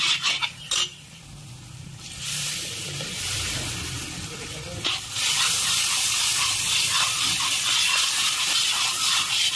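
Ladle scraping and stirring spice masala in a heavy iron kadai, a few quick strokes at the start, then a frying sizzle in hot oil that builds from about one and a half seconds in and is loudest through the second half.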